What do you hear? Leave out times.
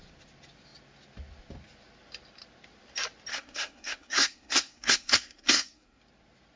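Small rivets and Kydex parts handled and fitted together on a cutting mat.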